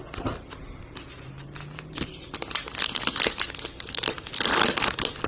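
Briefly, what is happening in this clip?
Foil wrapper of a Phoenix football trading-card pack being torn open by hand.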